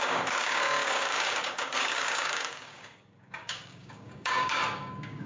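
Cordless impact driver with a socket working a bolt on a steel boat-trailer frame while the mounts are being removed: a long burst of rapid hammering lasting nearly three seconds, then a second, shorter burst with a steady whine about four seconds in.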